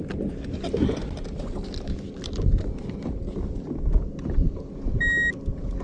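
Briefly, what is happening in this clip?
Electric trolling motor humming steadily under a boat.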